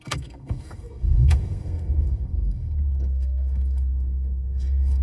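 A few sharp clicks, then the Porsche Macan S's 3.0-litre twin-turbo V6 starts about a second in, flaring briefly and settling into a steady idle, heard from inside the cabin.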